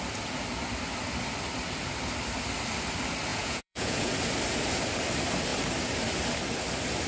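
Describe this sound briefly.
Rushing stream water: a loud, steady hiss of flowing water, broken by a few very short drop-outs.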